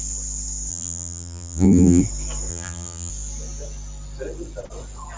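Hiss and electrical hum from a conference sound system, starting suddenly as a microphone is switched on and slowly fading. A short loud spoken word cuts in about one and a half seconds in.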